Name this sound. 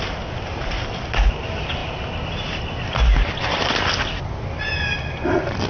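stick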